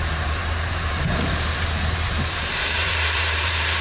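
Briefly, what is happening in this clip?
K-class steam locomotive standing in steam.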